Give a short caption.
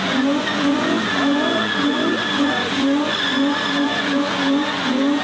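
A car spinning its tyres under power: the engine revs in repeated surges.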